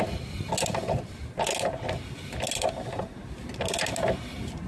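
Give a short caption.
Ratchet wrench and socket clicking as it turns a brake caliper bolt.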